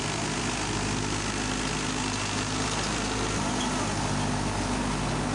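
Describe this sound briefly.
Al-Ghazi diesel tractor engine running steadily under load, driving a thresher whose drum and blower add a steady rushing noise.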